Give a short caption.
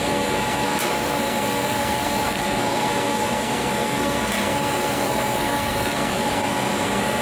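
TIG welding arc on stainless steel, running continuously: a steady hiss with a steady hum and tone underneath.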